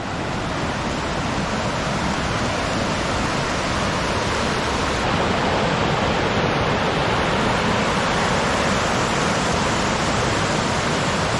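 Mountain stream rushing over rock slides and rapids, loud and steady, its flow swollen by rain two days before.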